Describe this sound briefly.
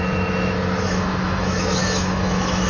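Electric hydraulic pump of a 1/12-scale RC hydraulic excavator modelled on the CAT 336GC, running with a steady hum while the boom, arm and bucket are worked, with higher whines coming and going as the valves shift.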